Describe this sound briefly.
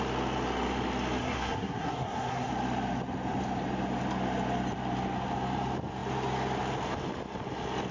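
Bobcat T300 tracked skid-steer loader's diesel engine running steadily as the machine drives and turns on gravel.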